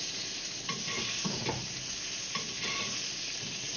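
Foaming butter with herbs and garlic sizzling in a hot black pan as a spoon bastes a piece of meat. The spoon clinks against the pan a few times.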